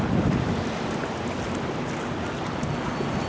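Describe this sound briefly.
Strong wind buffeting the microphone in irregular low gusts, over a steady rush of choppy river water.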